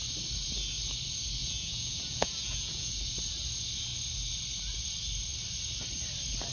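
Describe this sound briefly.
Steady high-pitched chorus of insects, unbroken throughout, over a low rumble.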